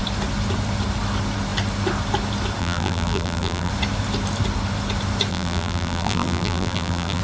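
Puppies chewing and tugging at a rope toy: faint scattered clicks and ticks over a steady low hum.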